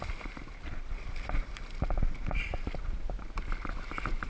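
Irregular clicks, knocks and splashes as a hooked striped bass thrashes at the surface beside a plastic kayak while it is hand-lined in, over a steady low rumble of wind on the microphone.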